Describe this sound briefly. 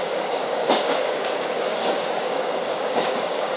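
JNR KiHa 40 diesel railcar running at steady speed, heard from inside the passenger cabin.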